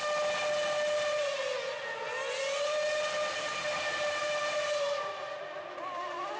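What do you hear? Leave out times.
2008 McLaren-Mercedes MP4-23 Formula 1 car's 2.4-litre V8 held at a high, steady scream during wheelspinning donuts, with hiss from the spinning tyres. The pitch dips and climbs back several times.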